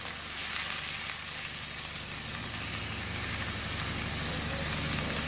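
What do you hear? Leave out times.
Onions, capsicum and dried chillies sizzling and bubbling in a wok with water just added to the hot oil, stirred with a silicone spatula.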